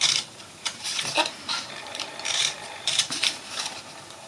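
Scissors cutting up the score lines of a small piece of cardstock: a series of short, quiet snips with brief pauses between them.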